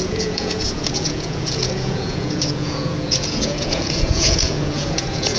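Sheet of paper being folded and pinched into shape by hand: scattered soft crinkles and rustles, a little louder about four seconds in, over a low steady hum.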